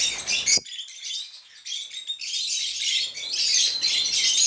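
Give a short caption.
A flock of rosy-faced lovebirds chattering, a dense run of shrill, overlapping calls with a few short lulls.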